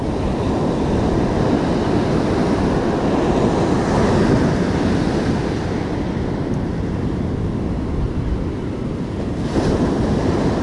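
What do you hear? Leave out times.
Ocean surf breaking and washing up the beach in a continuous, swelling rush, with wind buffeting the microphone.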